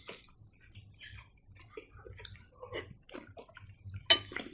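Eating at the table: quiet chewing and small clicks, with one sharp click near the end.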